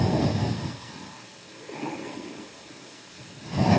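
A woman breathing audibly while holding a yoga pose: a strong breath at the start, a fainter one about two seconds in, and another strong breath near the end.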